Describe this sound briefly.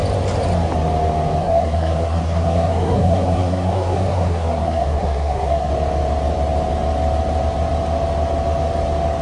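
NABI 42-BRT transit bus heard from inside the passenger cabin.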